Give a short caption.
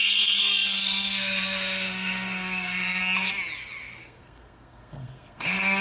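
Handheld corded mini electric drill running with a steady whine as it bores small holes through a wooden spatula.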